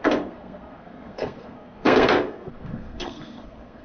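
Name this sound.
metal pan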